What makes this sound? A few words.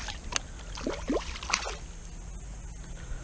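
fish splashing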